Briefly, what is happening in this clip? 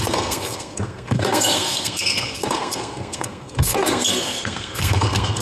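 Tennis rally on a hard court.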